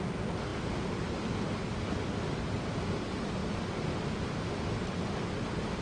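Small waterfall pouring into a rocky pool: a steady, even rushing of falling and churning water, deepest in its low rumble.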